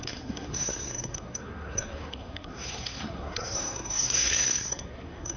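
Spinning reel mechanism running in three short bursts, the last and loudest about four seconds in, with a few small clicks between.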